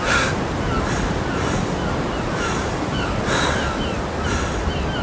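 Birds calling: short harsh calls repeated about once a second, with quick little falling chirps between them, over a low steady rumble.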